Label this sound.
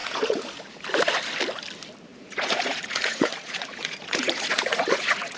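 fish splashing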